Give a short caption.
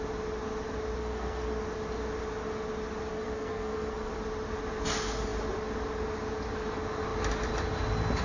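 Trolleybus standing in traffic with a steady electric whine.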